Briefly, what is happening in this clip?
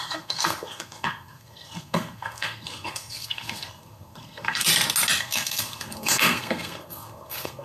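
Irregular clicks and knocks of hands handling the plastic and metal parts and wires of a stick vacuum's opened motor.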